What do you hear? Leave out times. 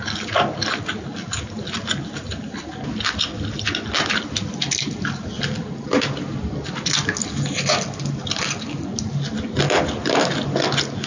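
Close-miked eating: a person chewing braised short ribs, with wet mouth smacks and irregular sharp clicks scattered through.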